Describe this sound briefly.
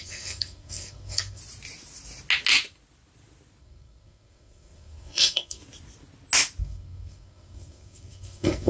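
Scattered short sharp clicks and taps: a pair.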